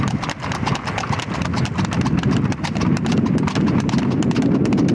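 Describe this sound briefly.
A racing horse's hooves clip-clopping rapidly on a paved road as it pulls a two-wheeled tanga cart.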